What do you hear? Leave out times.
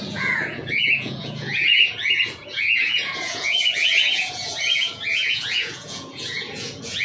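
Birds chirping: runs of short, high calls repeated throughout.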